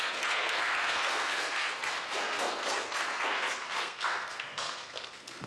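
A class of schoolchildren applauding, starting all at once. The clapping thins to scattered claps and dies away just before the end.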